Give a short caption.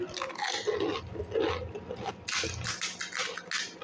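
Close-up crisp crackling and crunching of golgappa (panipuri): hollow fried puri shells being cracked open and broken, mixed with chewing.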